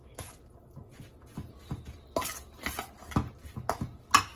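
Metal spoon scraping and clinking against a stainless steel bowl while stirring a thick chopped-meat-and-fish stuffing: a run of irregular strokes that grow louder, the loudest near the end.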